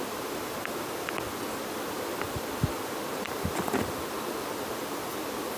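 A few faint, sharp clicks and taps of a plastic Lego minifigure being handled and set down on a wooden table, with a faint steady hiss between them.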